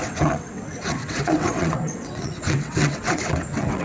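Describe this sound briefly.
Kitchen knife slicing through a hard raw cabbage held in the hand.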